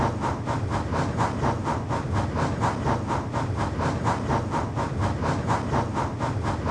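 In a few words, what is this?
steam locomotive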